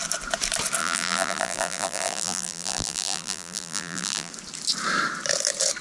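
Knife filleting a rainbow trout, cutting along its backbone: a run of faint, sharp clicks and scrapes as the blade works through the flesh and bones.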